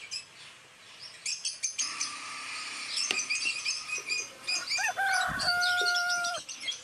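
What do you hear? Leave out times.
Several birds chirping and calling.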